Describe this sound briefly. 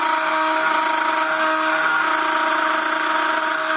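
Rotary engraving machine's high-speed spindle running as its cutter engraves lettering into a metal business card case: a steady whine of several tones over a hiss, wavering slightly now and then.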